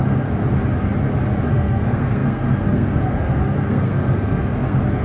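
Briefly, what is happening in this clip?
KONE S MiniSpace traction lift car travelling between floors, giving a steady ride hum and rush with a few constant tones underneath.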